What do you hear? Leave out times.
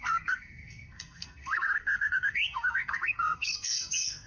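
Oriental magpie-robin (kacer) singing: loud bursts of rapid whistles, trills and sharp clicking notes, separated by short pauses.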